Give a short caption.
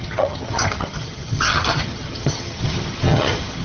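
Metal hand tools and small pump parts being handled and set down on a bench.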